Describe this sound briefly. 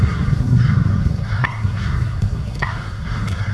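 Crows cawing repeatedly in the woods over a steady outdoor background.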